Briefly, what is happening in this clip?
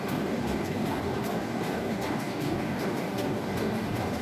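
W+H Matador S flat/satchel paper bag making machine with in-line printer running: a steady mechanical clatter of fast, evenly spaced clicks from its rollers and gears over a constant hum.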